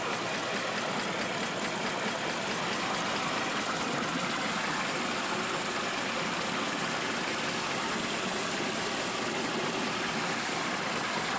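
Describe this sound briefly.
Shaking table running.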